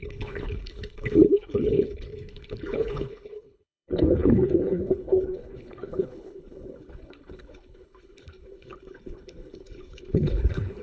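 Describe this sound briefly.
Water sloshing and gurgling in irregular surges over a low steady hum.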